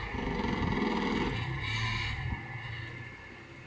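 A Toyota sedan's engine running at low speed as the car creeps through a parking manoeuvre. The low rumble fades about two and a half seconds in.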